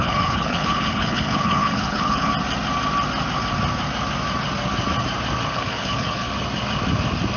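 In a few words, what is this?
truck engine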